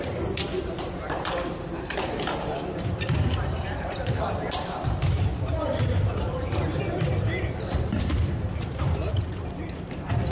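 Sounds of a volleyball game in a large, echoing gym: scattered thuds of a ball on the hardwood floor, brief high squeaks of sneakers and indistinct voices.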